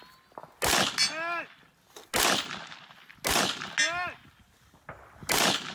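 Four rifle shots at long-range steel targets, a second or two apart. Three of them are followed about half a second later by a short pitched clang from a steel plate being hit downrange.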